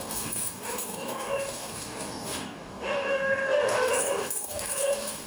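Long-coat German Shepherd whining, in drawn-out high cries that grow louder a little past halfway.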